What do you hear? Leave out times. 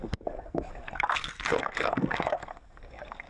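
Sea water splashing and sloshing around a dog's collar-mounted GoPro as a Labrador runs and swims through shallow water, in irregular surges with quieter stretches, one of them while the camera is under water.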